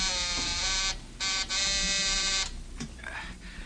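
House intercom phone buzzer buzzing, signalling the servant's quarters: a long buzz, a brief blip, then another long buzz that cuts off a little under three seconds in.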